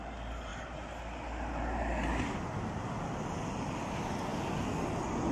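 Street traffic noise picked up by a smartphone's microphone, steady at first and changing about two and a half seconds in, then slowly growing louder as a hybrid city bus approaches.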